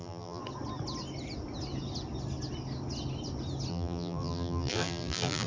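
A bow shot at a wild pig: a sharp snap of the bowstring releasing the arrow about four and a half seconds in, then a second, softer sharp sound about half a second later. Small birds chirp throughout.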